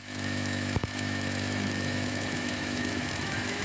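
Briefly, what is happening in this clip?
Engine-driven Miller welder generator with a 13-horsepower Honda gasoline engine running under the load of the arc.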